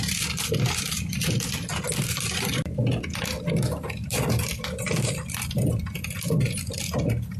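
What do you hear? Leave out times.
Wind on a phone microphone.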